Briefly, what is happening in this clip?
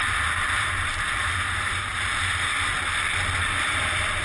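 Steady rushing hiss of riding fast over crusty, wind-packed snow, with wind buffeting the microphone.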